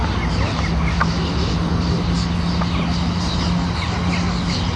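Open-air ambience of many birds chirping and calling, with a low rumble of wind on the microphone and a faint steady low hum. A single sharp click comes about a second in.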